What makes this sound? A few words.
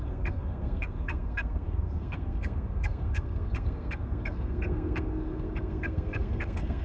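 bird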